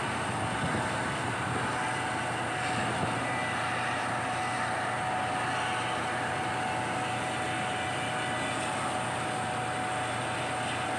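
Helicopter running on deck with its rotor turning: a steady mechanical noise with a thin, steady whine.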